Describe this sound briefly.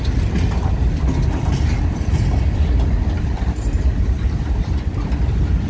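Freight train rolling past: the steady low rumble of a Norfolk Southern manifest's cars and locomotives, growing slightly louder.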